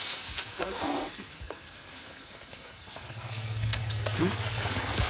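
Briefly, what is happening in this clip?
Insects chirring steadily in a high, even band.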